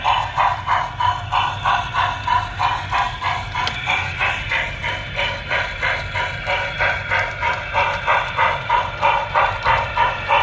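QSI Titan sound decoder in an HO scale Santa Fe Northern steam locomotive, playing steam chuffs through the model's small onboard speaker in a steady rhythm of about three chuffs a second as the locomotive runs.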